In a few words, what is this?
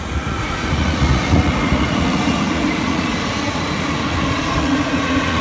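electric train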